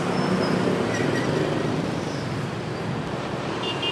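Steady road traffic noise that swells slightly as a vehicle goes by in the first couple of seconds.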